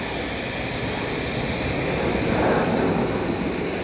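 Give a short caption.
Boeing 737-700 Business Jet's CFM56-7 turbofan engines on landing: a steady jet rumble with a thin high whine.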